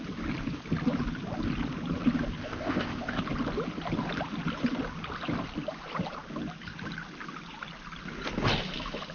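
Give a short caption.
Pedal-drive kayak under way: a steady low churn of the pedal drive and water along the hull, with a few sharp ticks.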